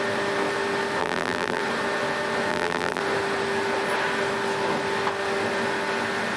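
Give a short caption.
JNR 117 series electric train in motion at a steady speed: a constant whine from the traction motors and gears, with several steady tones held throughout, over running noise.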